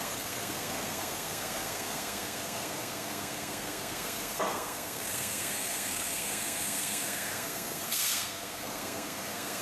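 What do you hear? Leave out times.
Tech Z5 five-axis CNC woodworking machining centre running as it works a wooden beam: steady machine noise with a few short hisses and knocks.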